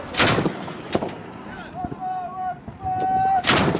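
Heavy gun mounted on a pickup-truck technical firing: two loud single shots with a rolling echo, one just after the start and one near the end, and a sharper crack about a second in. Between the shots men give drawn-out shouts.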